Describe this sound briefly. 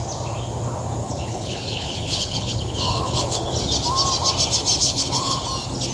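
Long-tailed finches chirping over a dense, steady background of high buzzing chatter and low rumble.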